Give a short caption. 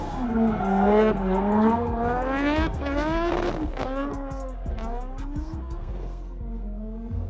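Drift car's engine revving, its pitch climbing and dropping again and again as the throttle is worked, with tyres squealing as the car slides.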